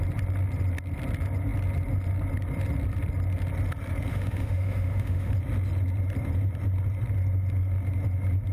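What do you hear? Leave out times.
Steady low rumble of a bicycle ride on wet city streets, picked up by an action camera mounted on the seat post: wind and road vibration heard through the camera's sealed waterproof housing. It stays loud and even throughout.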